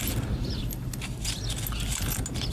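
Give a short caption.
Steel flat washers and split spring lock washers clinking and jangling in a metal tin as a hand stirs through them, a steady run of small, sharp, irregular clicks.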